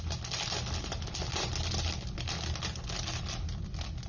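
Clear plastic packaging bag crinkling and rustling as it is handled and pulled open, a steady run of small crackles.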